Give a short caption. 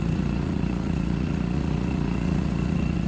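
Small gasoline engine of a portable bandsaw sawmill running at a steady speed.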